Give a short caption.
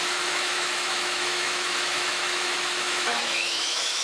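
A steady rushing machine noise runs throughout.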